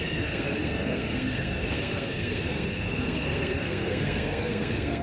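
Small tracked robot's electric drive motors whining steadily as it drives across a tiled floor, over a steady hiss. The whine drops out for a moment about five seconds in.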